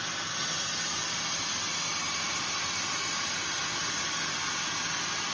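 Apmekanic SP1530 CNC plasma cutting table's torch cutting a metal plate: the plasma arc makes a steady, unbroken hiss with a faint low hum beneath it.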